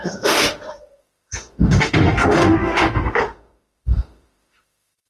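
Rummaging among workshop tools: a stretch of knocks and clatter of hard objects, then one short knock about three and a half seconds in.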